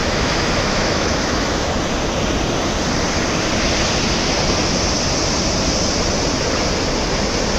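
Steady rush of the Aharbal waterfall, white water pouring down a rocky gorge: an even, unbroken hiss of falling water.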